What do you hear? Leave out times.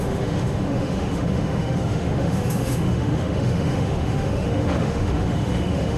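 Eizan Cable funicular car giving off a steady low rumble.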